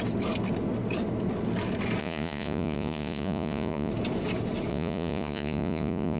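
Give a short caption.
Steady low hum inside a car cabin.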